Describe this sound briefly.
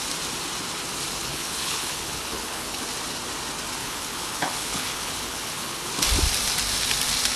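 Mutton pieces sizzling on a hot charcoal grill, with a few sharp clicks of metal tongs against the grate as the meat is turned.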